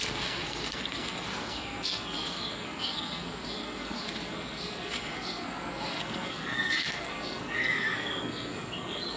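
Birds chirping outside, a scattered run of short high calls. A few sharp clicks of footsteps on a debris-strewn concrete floor are heard among the calls.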